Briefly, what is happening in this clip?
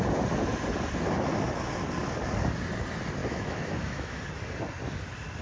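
Wind buffeting the microphone over the steady running of a motor scooter engine on the move.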